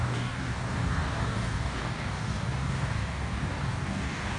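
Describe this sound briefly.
Road traffic moving slowly through floodwater: vehicle engines running low and steady, with tyres swishing and splashing through standing water.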